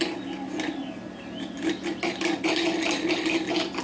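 Small scattered metal clicks and scraping as a 3-inch cutoff wheel is seated on its holder and the retaining screw is turned in by hand, over a steady low hum.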